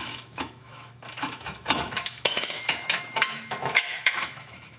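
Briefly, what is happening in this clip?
Hand ratchet clicking in short runs, stroke after stroke, as it tightens a screw-type press tool to push an old trailing-arm bushing out of the rear spindle.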